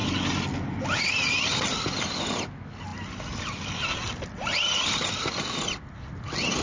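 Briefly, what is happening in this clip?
Axial SCX10 RC crawler's electric motor and gear drive whining in repeated throttle bursts, the whine wavering and rising in pitch.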